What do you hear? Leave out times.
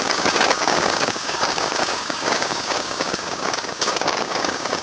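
Wind rushing and buffeting over a motorcycle-mounted camera's microphone at highway speed.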